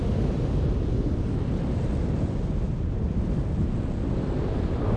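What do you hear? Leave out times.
Airflow buffeting the microphone of a camera on a tandem paraglider in flight: a heavy, steady wind rush without a break.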